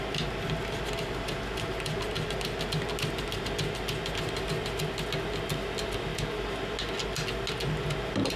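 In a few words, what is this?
screwdriver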